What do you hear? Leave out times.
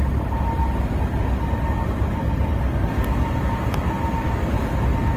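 Passenger ferry's engines running steadily under way: a low drone with a steady high whine over it.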